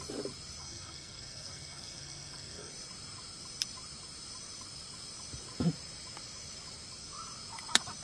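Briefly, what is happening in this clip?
Steady chorus of night insects such as crickets, a high continuous trill, with a few sharp isolated clicks here and there.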